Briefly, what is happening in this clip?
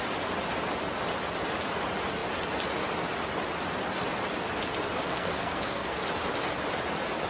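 Steady rain falling: an even, unbroken hiss of many small drops.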